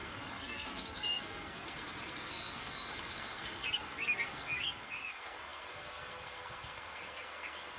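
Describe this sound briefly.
Several songbirds singing over one another in a spring chorus: quick clusters of very high notes, sweeping whistled phrases and scattered chirps, with a low steady background rumble.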